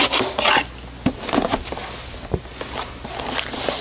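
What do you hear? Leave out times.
Corrugated cardboard mailer box being handled and turned over.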